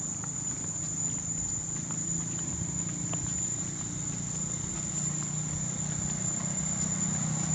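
Insects droning steadily on one high pitch, over a low, steady hum.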